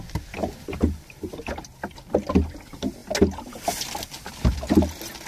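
Irregular knocks and thumps on a small fishing boat, with water sloshing against the hull and a brief hiss about three and a half seconds in.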